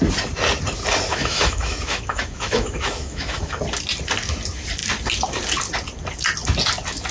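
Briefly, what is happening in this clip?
Close-miked chewing and mouth smacking of someone eating rice and curry, with the squish of fingers mixing rice on a plate: many small clicks and a few louder smacks.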